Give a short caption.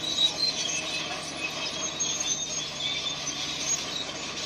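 Crawler bulldozer working: its diesel engine note dips and rises a few times under a steady high squealing and rattling of the steel tracks.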